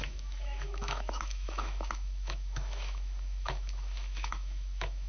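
Foaming hand soap pump being pressed to dispense foam into a bowl: a string of irregular short clicks and small squishy crackles, over a steady low hum.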